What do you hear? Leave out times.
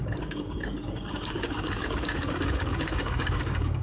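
Singer sewing machine stitching fabric.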